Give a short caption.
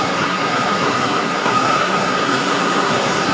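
Machinery of a running soya chunks production plant: a steady, dense mechanical din of motors and conveyors, with a constant high whine and a low hum throughout.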